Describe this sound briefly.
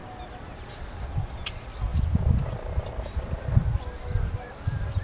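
Wetland ambience: a steady high insect hum under scattered short, high bird chirps.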